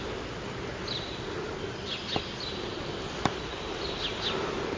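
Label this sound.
room ambience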